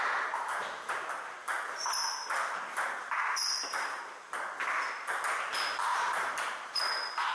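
Table tennis rally: the ball clicks sharply off the bats and the table in a quick, even back-and-forth, about two to three hits a second, each with a short echo.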